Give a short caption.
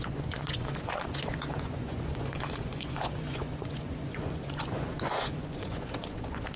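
Close-miked eating of soft chocolate cake: chewing and mouth sounds with scattered short clicks and taps, some from a metal fork against the plastic cake tray.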